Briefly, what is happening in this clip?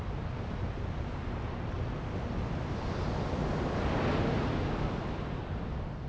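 Surf breaking and washing up a sandy beach, with wind buffeting the microphone.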